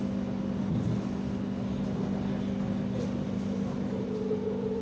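Doha Metro electric train running, heard from inside the front carriage: a steady low hum, joined about three seconds in by a higher whine that grows louder near the end.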